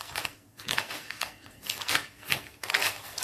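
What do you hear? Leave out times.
Small sachet holding a diamond-painting starter kit crinkling and rustling as it is handled, in faint, irregular bursts.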